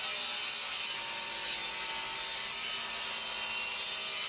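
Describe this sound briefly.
Parkside PTK 2000 D3 table saw running and ripping a long wooden board lengthwise, a continuous cutting noise whose pitch dips and recovers again and again as the board is fed into the blade.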